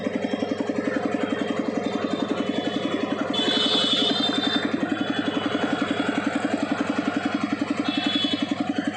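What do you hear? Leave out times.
Twin-piston air compressor driven by a 2 HP single-phase Crompton electric motor, running steadily with a rapid, even pumping pulse.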